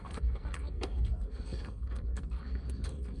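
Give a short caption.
Biting into and chewing a crispy breaded chicken burger: a run of small crunches and mouth clicks over a steady low rumble.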